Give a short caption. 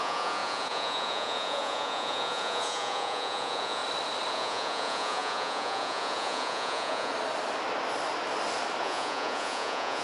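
Automatic powder coating line running: a loud, steady rushing noise from the booth's extraction fans and the overhead conveyor, with a high whine that wavers slightly in pitch.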